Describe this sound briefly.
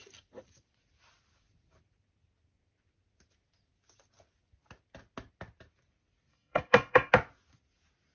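A trading card being slipped into a sleeve and rigid plastic toploader: soft rustles and light plastic clicks.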